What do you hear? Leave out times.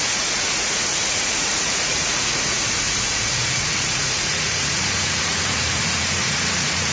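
A modified pulling tractor's engine running loud and steady, with a high whine over the low engine note. The engine's pitch shifts a few times.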